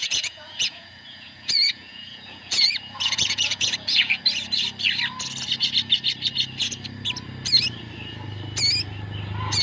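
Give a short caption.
Many sogon sunbirds twittering and chirping together in rapid, overlapping high calls: an 'ombyokan' flock recording used as a lure to get a caged sogon to start singing.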